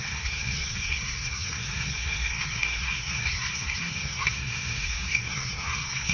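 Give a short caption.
Steady insect drone: two high-pitched tones that hold without a break, with a low rumble underneath.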